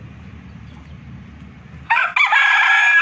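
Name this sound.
rooster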